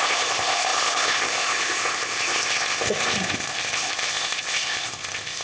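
Chopped mustard greens sizzling in hot oil in a pot, stirred with a plastic spatula as a little water is poured in at the start; the sizzle dies down near the end.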